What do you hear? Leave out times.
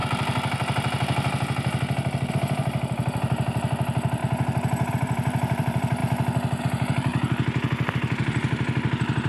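Kamco Super DI 12 hp power tiller's diesel engine running steadily while its rotary tiller churns dry soil, with a fast, even diesel clatter.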